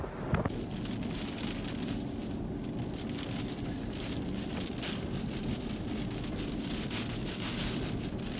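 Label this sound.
rain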